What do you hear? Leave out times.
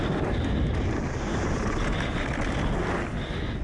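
Wind rushing over the microphone and an e-mountain bike's tyres rolling fast down a dirt flow trail, with frequent small knocks and rattles from the bike.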